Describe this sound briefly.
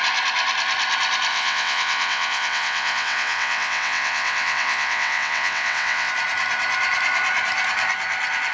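HO scale model freight train running on the layout track, a steady thin rolling and motor sound with little low end.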